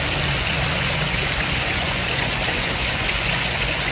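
Water splashing steadily from small fountain jets into a basin, with a low steady hum underneath.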